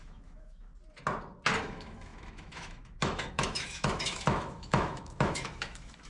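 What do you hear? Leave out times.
Hammering.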